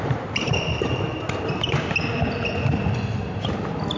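Badminton rally: rackets crack against the shuttlecock several times in quick exchanges, amid long squeaks of court shoes on the sports-hall floor and low thuds of footfalls.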